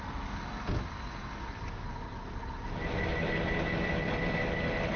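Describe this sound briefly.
Tomos A3 moped's small 49 cc two-stroke engine running steadily under way.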